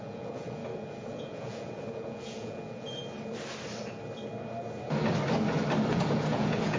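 Large commercial planetary dough mixer running steadily, its motor humming with a few constant tones as it works the starter dough. About five seconds in, the sound grows louder and fuller.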